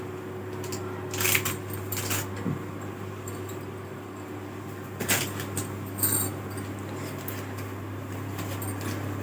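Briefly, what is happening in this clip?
Bangles on a wrist clinking and jingling in short scattered bursts as hands handle folded fabric and plastic wrapping, over a steady low hum.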